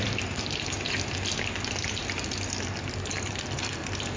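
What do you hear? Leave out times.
Chicken nuggets deep-frying in a pot of hot oil: a steady crackling sizzle, with a few louder pops.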